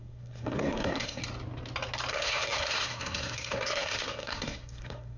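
Two knocks as a German Shepherd's nose presses the button of a Wi-Fi automatic pet feeder. Then dry kibble rattles into the feeder's plastic tray for about two and a half seconds, dying away near the end.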